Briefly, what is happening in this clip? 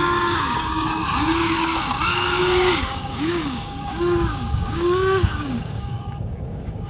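Huina 1593 RC excavator's small electric motors and gearboxes whining in repeated short bursts, each rising in pitch, holding and falling away, with a gritty gear noise, as the arm and bucket dig and swing to load the dump truck.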